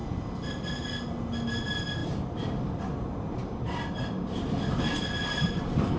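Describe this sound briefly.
Tram running on its rails with a steady rumble.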